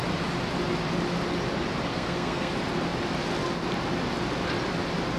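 The New Camellia ferry's engines and thrusters running steadily as the ship berths: a constant low hum under a steady rushing noise.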